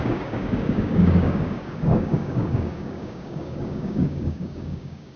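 Thunder: a loud crack at the start, then a rolling low rumble with a few more cracks, fading away over several seconds.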